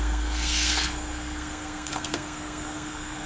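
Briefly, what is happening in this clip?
A steady electric hum from a bench machine.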